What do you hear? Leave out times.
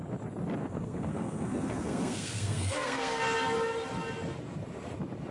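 Running noise of a passenger train heard from an open coach doorway: steady rumble, wheel-on-rail clatter and wind on the microphone.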